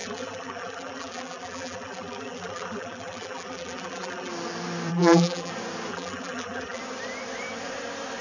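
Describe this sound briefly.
Honeybees buzzing steadily as foragers fly in and out at a hive entrance.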